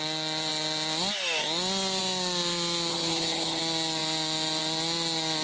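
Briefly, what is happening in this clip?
Stihl MS 261 chainsaw with a modified muffler.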